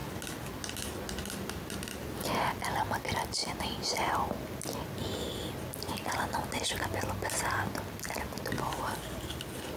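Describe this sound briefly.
Long fingernails tapping on a plastic keratin-product bottle: a quiet run of light, irregular clicks.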